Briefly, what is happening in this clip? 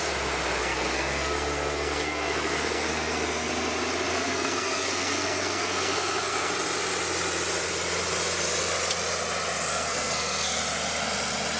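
Diesel engine of a Case IH tractor working a front buckrake on a silage clamp, its note rising and falling as it pushes and climbs the grass. Other tractors are running in the background.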